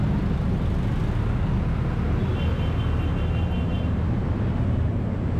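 Street traffic close by: a truck engine and motorcycles running, a loud steady low drone, with a faint high squeal briefly about halfway.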